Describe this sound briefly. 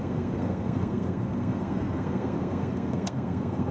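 Car driving at a steady pace, heard from inside the cabin: a constant blend of engine hum and tyre and road noise.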